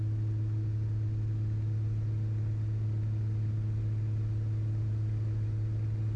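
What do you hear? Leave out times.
Engine and propeller of a single-engine piston light aircraft in steady cruise, heard inside the cabin: a loud, unchanging drone with a strong low hum.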